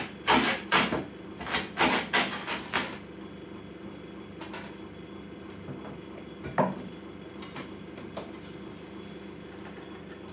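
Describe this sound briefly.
Small kitchen hatchet finely chopping green cabbage leaves on a wooden cutting board.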